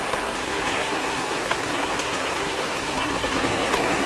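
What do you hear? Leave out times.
Road noise inside a moving car: tyres on a wet road and the engine running steadily as the car slows.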